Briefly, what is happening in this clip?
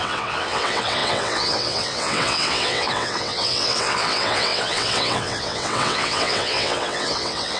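Remote-control car driving hard in loose dirt: a high buzzing motor whine under the hiss of spinning tyres churning soil, with scattered clicks of flung dirt and stones.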